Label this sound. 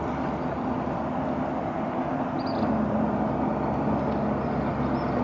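boat engine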